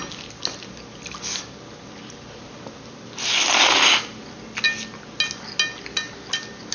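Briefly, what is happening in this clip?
A person eating instant black bean noodles.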